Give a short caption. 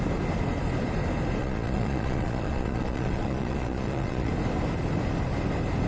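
Motorcycle engine running while riding, under steady wind and road noise.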